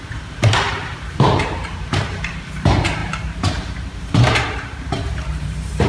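Footsteps climbing open wooden stair treads, a short thud about every three-quarters of a second.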